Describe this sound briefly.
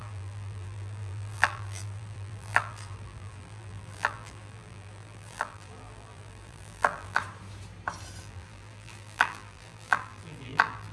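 Chef's knife cutting through peeled eggplant onto a wooden cutting board, slicing it into strips and dice.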